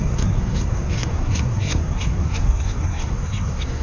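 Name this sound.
knife scraping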